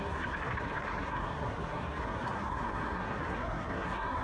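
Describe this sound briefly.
Model diesel multiple unit running along the layout track.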